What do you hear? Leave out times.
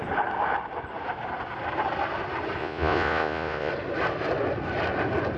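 North American F-100 Super Sabre jet flying past at an air show display.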